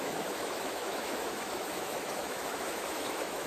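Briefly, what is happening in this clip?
Shallow river running steadily, a constant even rush of flowing water.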